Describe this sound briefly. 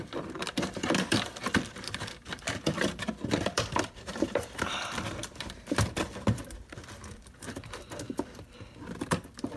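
Hands handling crinkly plastic toy packaging at close range.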